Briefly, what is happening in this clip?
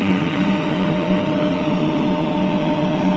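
GE GEU40 diesel-electric locomotive idling at a standstill: a steady engine drone with constant humming tones.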